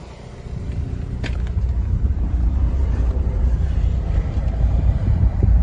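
Low, gusty wind rumble on the microphone with camera-handling noise. A thump comes at the start and a sharp click about a second in.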